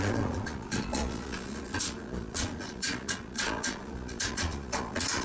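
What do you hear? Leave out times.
Handling noise from fitting a replacement dryer heating element: its sheet-metal housing clicking, knocking and scraping against the dryer's sheet-metal cabinet while wire connectors are pushed onto its terminals.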